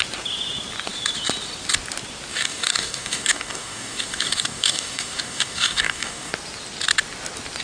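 Small knife shaving and scraping a wooden spoon blank: a quick, irregular series of short cuts, several sharper than the rest.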